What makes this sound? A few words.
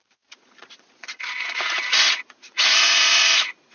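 sewing machine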